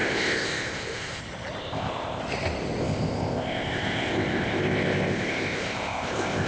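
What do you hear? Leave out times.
Small sea waves breaking on a sandy beach.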